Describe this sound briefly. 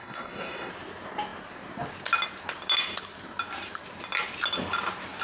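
Metal spoon clinking and scraping against a glass bowl of food, in scattered clusters of sharp clinks with brief ringing.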